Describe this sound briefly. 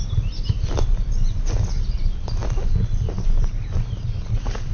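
Footsteps through dry leaves, twigs and undergrowth, irregular snaps and rustles, with small birds chirping and a steady low rumble underneath.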